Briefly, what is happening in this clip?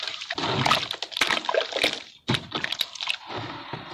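Dry sand-and-cement chunks crushed and crumbled by hand into a tub of water: continuous gritty crackling with many sharp snaps, along with splashing and sloshing as pieces and powder drop into the water.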